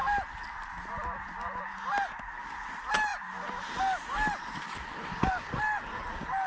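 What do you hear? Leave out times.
A large flock of geese calling without a break, a dense chorus of many overlapping honks.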